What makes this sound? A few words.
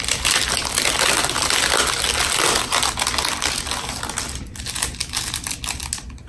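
plastic bag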